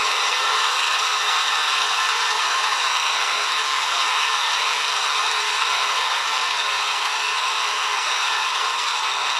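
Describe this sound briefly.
Clockwork motor of a toy RIB's outboard running, its gears whirring steadily with the propeller spinning in air; the gears have just been sprayed with lubricant.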